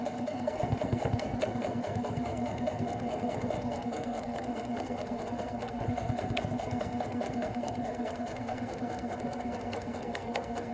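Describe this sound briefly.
Electric sewing machine stitching a strip of lace onto fabric, its needle running in a fast, even rhythm of strokes with a steady motor hum.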